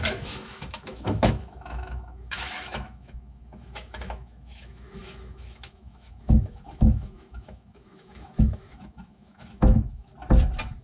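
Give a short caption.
Hands working plumbing fittings under a sink: clicks, taps and knocks as a water supply line's nut is threaded onto a brass shut-off valve and the faucet connection.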